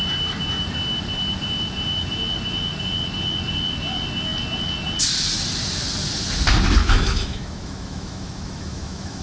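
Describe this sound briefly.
Bus door-closing warning.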